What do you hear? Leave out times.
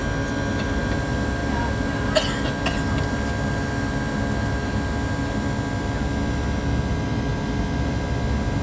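Boeing 737-700's CFM56 jet engines at climb power, heard inside the cabin as a steady rush of noise with several steady high tones.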